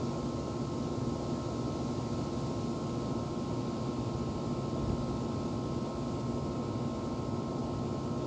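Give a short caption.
Outdoor central air-conditioner condenser unit running: a steady machine hum with several held tones over an even fan rush, unchanging.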